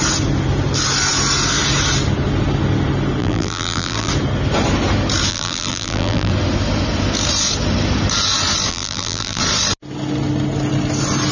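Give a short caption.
A motor-driven abrasive wheel runs with a steady hum while a wooden knife handle is pressed against it in repeated passes, each pass a burst of hissing grinding.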